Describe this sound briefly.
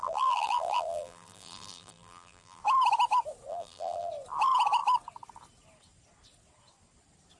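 Zebra dove (perkutut) cooing.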